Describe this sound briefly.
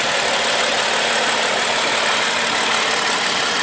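BMW M2's N55 3.0-litre turbocharged straight-six idling steadily through a Scorpion exhaust with catless downpipes and an Eventuri carbon intake. A few low thumps and clicks come and go over it.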